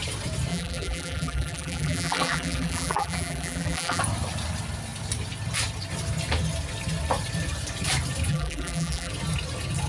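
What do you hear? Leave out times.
Scattered sharp metallic clicks and knocks, about a dozen at irregular intervals, from a motorcycle shock absorber being worked by hand with a metal rod pushed into its body, over a steady low rumble.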